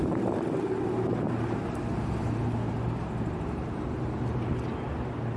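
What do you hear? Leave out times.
Street traffic: a motor vehicle's engine running close by.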